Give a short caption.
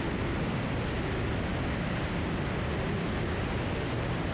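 Steady, loud rush of airflow mixed with the engine and propeller noise of a Cirrus SR22 single-engine piston aircraft in level cruise, picked up by a camera mounted on the outside of the airframe, so the wind noise dominates.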